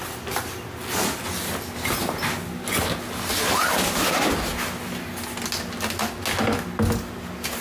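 Black speaker column sections sliding into a fabric carry bag: rustling and scraping of the fabric, louder about three to four seconds in, with a couple of knocks near the end.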